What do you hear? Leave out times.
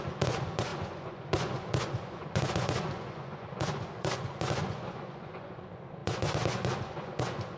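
Maltese daytime fireworks barrage (kaxxa tal-ħruġ) going off.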